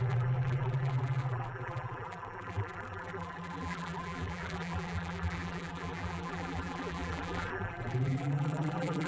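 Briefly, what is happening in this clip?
Class 55 Deltic diesel locomotive 55002's Napier Deltic two-stroke engines running.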